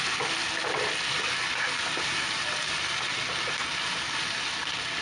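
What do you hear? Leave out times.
Sliced onions frying in hot coconut oil in a nonstick pan, a steady sizzle, with the spatula scraping and tapping against the pan now and then as they are stirred.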